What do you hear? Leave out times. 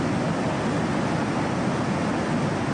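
A river in flood, its muddy brown water pouring over a weir and churning through whitewater, making a steady, unbroken rush.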